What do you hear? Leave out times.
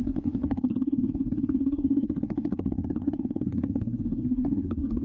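Trail motorcycle engine running under way close to the microphone: a loud, steady, rapid train of exhaust pulses.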